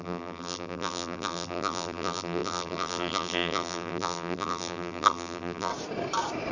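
Steel ladle stirring and scraping in a wide steel pot of stew, with quick, irregular scrapes and clinks, two or three a second, and one sharper clink about five seconds in.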